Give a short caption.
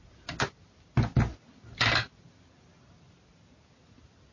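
Acrylic stamping block with a clear snowflake stamp knocking down on the ink pad and onto card over a cutting mat.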